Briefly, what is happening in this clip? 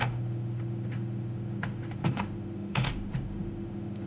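Sparse computer keyboard keystrokes.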